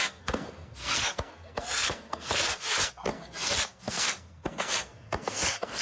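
A handheld firework tube firing shot after shot into the air, each shot a short whooshing burst, about two a second, with a few sharp cracks among them.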